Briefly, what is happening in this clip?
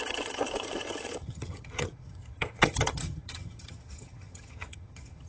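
Ratchet clicking and metal tools clinking as a 1-1/16 deep socket works loose an oil pressure sending unit on an engine with its intake removed. The clicks are irregular and sharp.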